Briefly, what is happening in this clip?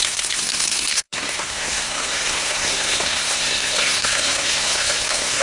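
A small waterfall trickles and splashes down a rock face into a shallow rocky stream as a steady rush of water.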